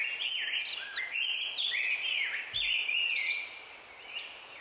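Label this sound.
songbird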